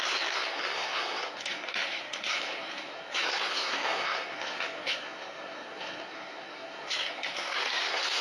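Plastic bag of grated gruyère crinkling and rustling as the cheese is shaken out into a bowl on a kitchen scale. The rustling comes in irregular spells, louder about three and a half seconds in and again near the end, with a quieter stretch between.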